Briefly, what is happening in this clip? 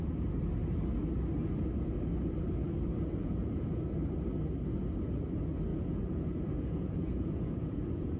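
Airbus A320-200 cabin noise.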